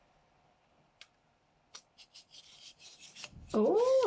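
Telescoping metal pole of a selfie-stick tripod being pulled out: a few clicks, then a dry rubbing rasp of the sliding tubes in the second half. Near the end comes a short, wordless vocal exclamation that rises and falls in pitch, the loudest sound.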